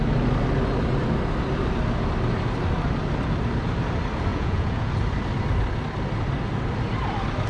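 Busy city street traffic: engines of heavy road vehicles and cars running steadily, with a continuous low engine sound.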